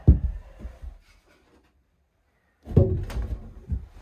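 Short knocks and clunks of hand tools and parts being handled at a snowmobile's chain case. There is one knock just after the start, then a second cluster of clunks about three seconds in, with a sharp clink among them.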